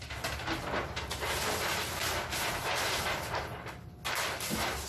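Large flipchart paper sheets being lifted and flipped over the top of the pad: a run of rustling, crackling paper, with one sharper crackle a little after four seconds in.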